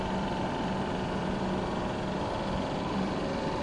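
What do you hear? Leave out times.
Comeng electric suburban train starting off and pulling away from the platform.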